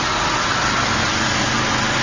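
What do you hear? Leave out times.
Snack pellet extrusion line machinery running with a steady mechanical noise and faint steady hums.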